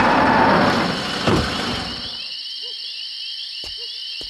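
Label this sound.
car door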